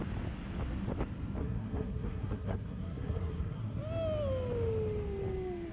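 Wind buffeting the microphone of a scooter being ridden fast, a steady, loud low rumble with some crackle. About three and a half seconds in, a whine falls steadily in pitch for two seconds.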